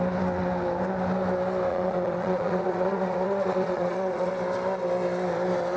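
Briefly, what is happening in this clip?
Dodge Ram diesel pickup at full throttle, pulling a weight-transfer sled: the engine is held at high revs under heavy load.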